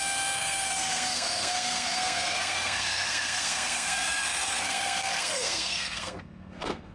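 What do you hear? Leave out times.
Skilsaw 12-inch sliding miter saw starting up with a rising whine.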